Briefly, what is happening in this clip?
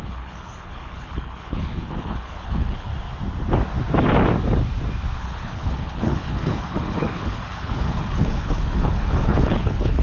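Wind buffeting the microphone: a loud low rumble that swells and dips.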